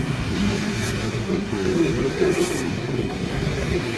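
Sydney Trains K-set double-deck electric train pulling out and passing close by: a steady rumble of wheels and running gear with a low hum, and a couple of brief high hisses partway through.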